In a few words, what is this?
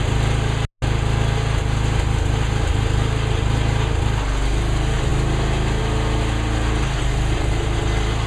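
tractor engine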